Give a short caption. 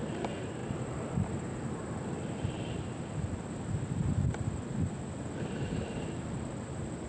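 Crickets chirring in one steady high-pitched tone over a low, even rumble of outdoor background noise.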